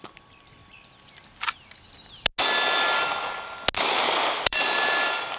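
Two light clicks, then three pistol shots, the first two about a second and a half apart and the third close behind. Each shot trails off in a long, loud, ringing echo.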